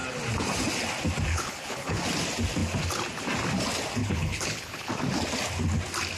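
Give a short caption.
Rowboat's wooden oars dipping and pulling through the water in irregular splashing strokes, with low rumbling water noise around the hull.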